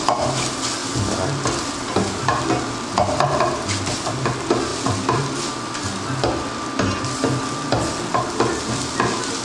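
Eggs sizzling in a nonstick frying pan while being scrambled: a fork and then a spatula scrape and tap against the pan over and over, irregularly, over a steady sizzle.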